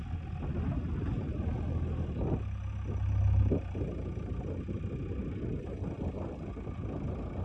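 JCB 3DX backhoe loader's diesel engine running as the machine works. Its low note swells about two and a half seconds in and cuts back sharply just before four seconds in.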